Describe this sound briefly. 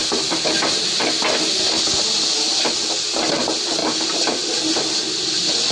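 Vegetables sizzling in hot oil in a metal kadai while a wooden spatula stirs and scrapes them against the pan.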